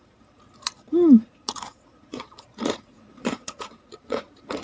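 A person chewing a mouthful of batter-fried tempeh: irregular crunching chews, about two a second. About a second in there is a short hummed 'mm' that falls in pitch.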